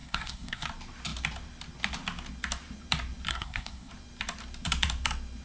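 Typing on a computer keyboard: a run of quick, irregular key clicks, several a second.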